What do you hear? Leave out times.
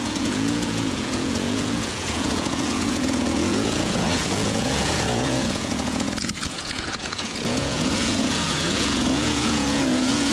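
Husqvarna enduro motorcycle engine being ridden, its pitch rising and falling with the throttle.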